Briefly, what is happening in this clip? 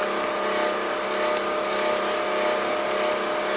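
Steady hum made of several fixed tones over a background hiss.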